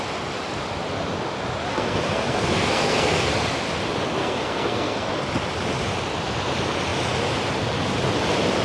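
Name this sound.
sea waves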